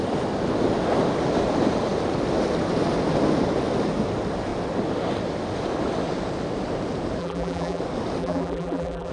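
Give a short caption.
Rough surf breaking and churning in an inlet, with wind buffeting the microphone.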